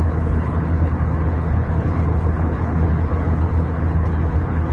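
Airbus A320-232 cabin noise in cruise, heard from a window seat by the wing: a steady low engine drone under an even rush of air.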